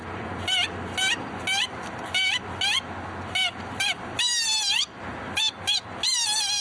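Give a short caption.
A long string of short, high-pitched squeaks in quick succession, each sliding up or down in pitch, with a few longer wavering squeals among them.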